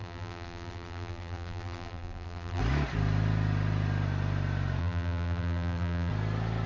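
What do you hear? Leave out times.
Porsche 911 GT2 RS twin-turbo flat-six, heard at the exhaust.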